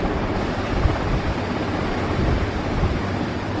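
Steady background hiss with a low rumble, with no distinct events: the room and microphone noise of the recording.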